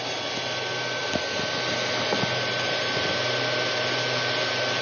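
Steady hum and whir of a small motor on a filament extruder and spool-winder setup, with a faint steady high whine and a few light clicks about one and a half and two and a half seconds in.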